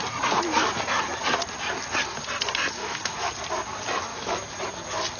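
Great Danes panting close by, a quick, irregular run of short breaths.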